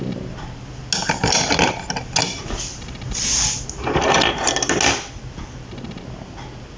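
Wooden Maped Color'Peps coloured pencils clicking and clattering against each other and the tabletop as a hand shuffles through them, in two bursts of light knocks with a short rustle between.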